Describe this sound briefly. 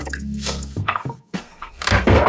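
Cardboard shipping-box flaps being pulled open and folded back by hand: irregular scraping, rustling and light knocks of cardboard, with a crinkle of plastic wrap.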